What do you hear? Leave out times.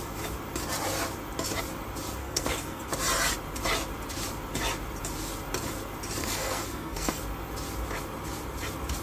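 A wooden spatula scraping and stirring semolina roasting in ghee in a non-stick wok, in irregular scraping strokes, a few of them louder.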